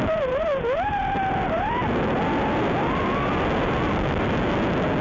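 Armattan Marmotte FPV quadcopter's four Rotor Riot Hypetrain 2306 2450 kv brushless motors whining through the props, the pitch sliding up and down with the throttle, over a loud rush of prop wash and wind. Heard through the drone's onboard microphone.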